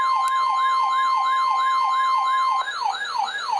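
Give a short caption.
Midland weather radio sounding its warning alarm.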